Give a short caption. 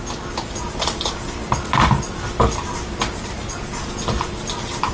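Laminating film being trimmed and pressed onto a foam RC plane wing with a covering iron: scattered light scratching, rustling and tapping, over a faint steady hum.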